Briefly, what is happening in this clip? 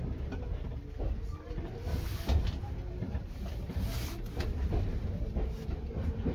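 JR 205 series electric train running, heard from inside the car above its line breaker: a steady low rumble of wheels on rail with repeated clicks and knocks from the track.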